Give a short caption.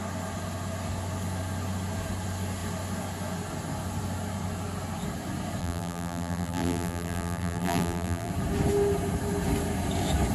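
Steam locomotive and its coaches moving slowly past at close range.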